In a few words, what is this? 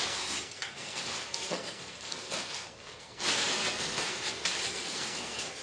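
plastic sheet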